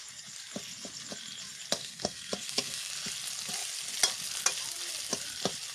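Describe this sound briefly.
Sliced onions sizzling as they fry in hot oil in a steel kadai, with a metal ladle clinking and scraping against the pan as they are stirred.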